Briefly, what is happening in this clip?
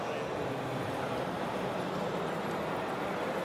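Steady din of radio-controlled model construction vehicles running, mixed with indistinct voices.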